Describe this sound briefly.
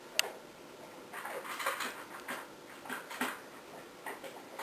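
A boxer dog making a string of short, irregular sounds.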